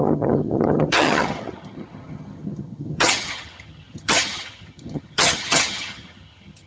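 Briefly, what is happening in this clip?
Rifle gunfire.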